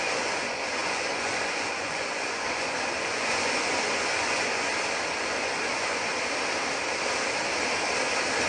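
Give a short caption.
Steady wind rush and road noise from a motorcycle cruising at highway speed, with the engine running underneath.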